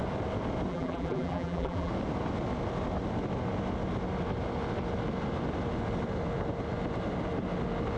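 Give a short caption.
Honda FourTrax Foreman ATV's single-cylinder engine running steadily at cruising speed on pavement. It carries a constant drone, mixed with wind and tyre rush.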